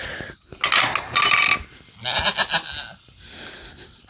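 Goats bleating: several wavering calls, the loudest pair about a second in, another near the middle and a fainter one late.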